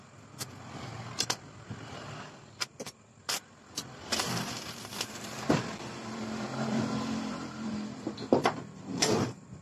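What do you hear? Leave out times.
Steel bars and a bar clamp being handled and set on a wooden workbench: scattered sharp metal clanks and knocks, with a low background rumble that rises and falls.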